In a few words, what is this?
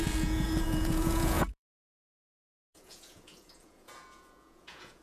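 music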